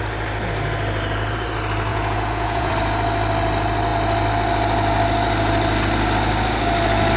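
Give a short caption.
Massey Ferguson 385 tractor's four-cylinder diesel engine running as it pulls a tillage implement across plowed ground, with a steady whine over the engine note.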